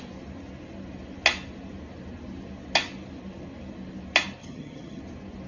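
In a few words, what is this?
metronome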